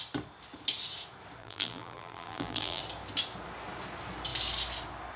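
Metal ladle and tongs scraping and clinking against a metal wok and a plate while prawns and glass noodles are served out: a run of separate short scrapes and clinks, about eight of them.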